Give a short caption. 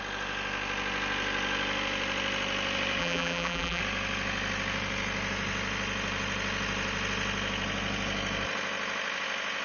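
John Deere diesel engine of an Atlas Copco XAS 185 towable air compressor idling steadily.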